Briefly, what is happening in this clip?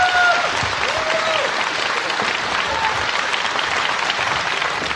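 Audience applauding: dense, steady clapping.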